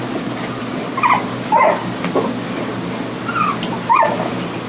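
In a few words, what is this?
puppy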